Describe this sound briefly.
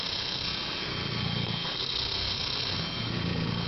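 Domestic cat purring in a steady rhythm.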